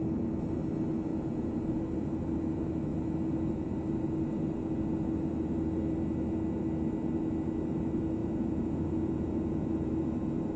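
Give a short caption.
Jet airliner engines heard from inside the cabin: a steady, loud drone with a constant hum.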